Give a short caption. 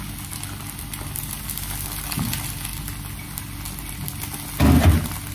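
Pancake frying in oil in a pan: sizzling that comes and goes in bursts, with a few sharp knocks of a wooden spatula against the pan.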